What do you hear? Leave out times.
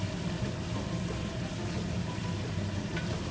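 Chicken leg pieces and ginger slices sizzling in sesame oil, stir-fried with a wooden spatula that knocks against the pan a few times, over a steady low hum. The chicken has nearly all turned white.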